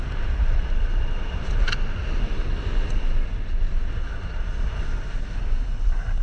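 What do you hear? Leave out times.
Wind buffeting the microphone in a heavy, uneven rumble.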